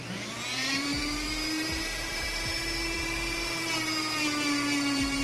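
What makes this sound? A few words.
rotary tool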